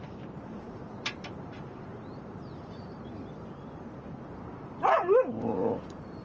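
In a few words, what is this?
dog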